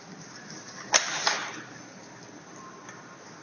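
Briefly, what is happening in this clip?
A child car seat's harness buckle and strap fittings being handled: scattered plastic-and-metal clicks and clacks.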